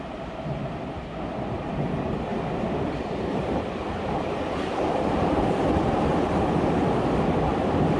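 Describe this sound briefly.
Tokyu 5050 series 4000-subseries ten-car train running through an underground subway station without stopping.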